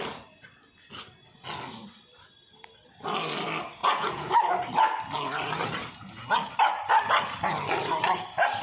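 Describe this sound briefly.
Young dogs play-fighting, growling and barking in quick irregular bursts.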